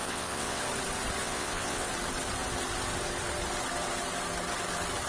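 Small village stream rushing after rain: a steady, even wash of running water close to the microphone.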